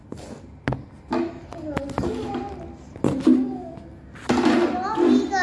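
A young child's voice, calling and vocalizing without clear words, with a few sharp thuds in between.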